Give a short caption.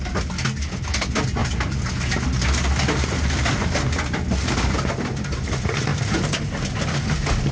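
Tornado wind roaring around a locomotive cab, heard from inside, with a rapid, irregular clatter of flying debris striking the cab and its windows.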